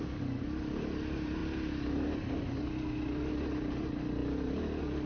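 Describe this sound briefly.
ATV engine running continuously on a trail ride, its pitch rising and falling with the throttle.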